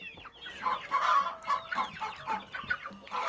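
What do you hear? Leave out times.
Several chickens clucking, with many short calls overlapping one another.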